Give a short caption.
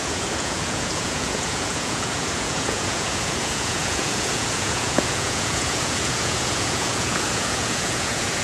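Steady rush of a garden stream and small waterfall flowing over rocks.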